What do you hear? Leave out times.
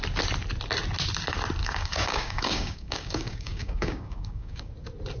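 Plastic piping bags filled with soft clay crinkling and crackling in the hands as the clay is squeezed out.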